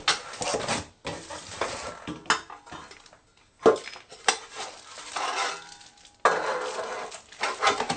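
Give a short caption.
Parts being unpacked by hand: cardboard box flaps and packing paper rustling, a plastic bag crinkling, and steel stand parts clattering against each other and the tiled floor.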